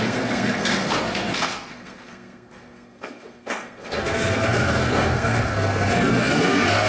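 An overhead garage door rumbles and clatters as it rolls open, then goes quiet. About four seconds in, an Arctic Cat El Tigre snowmobile's two-stroke engine catches and runs, revving unevenly; the owner diagnoses this sled as running lean.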